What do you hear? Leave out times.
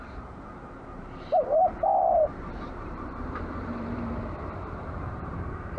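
Spotted dove cooing.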